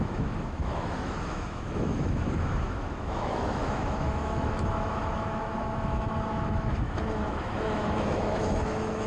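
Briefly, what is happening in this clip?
Road traffic passing close by at speed, each vehicle's tyre and engine noise swelling and fading in turn.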